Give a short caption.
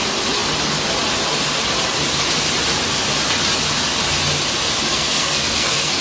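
Steady, even hiss like falling rain.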